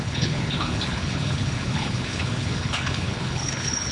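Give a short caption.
Fish cakes deep-frying in a pot of hot oil, a steady sizzle.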